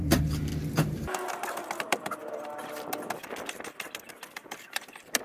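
Mattock chopping into a dead tree root and packed dirt, with repeated irregular knocks and scrapes. A steady low hum underneath cuts off about half a second in.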